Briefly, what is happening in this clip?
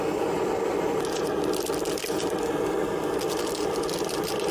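Water poured from a bottle into a Jetboil cup, the pitch rising as it fills, with a few sharp clicks as the stove is put together.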